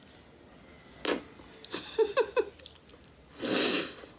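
Eating noises of a woman chewing a forkful of spaghetti: a sharp mouth smack about a second in, a few short squeaky mouth sounds around two seconds, then a loud breathy rush of air lasting under a second about three and a half seconds in.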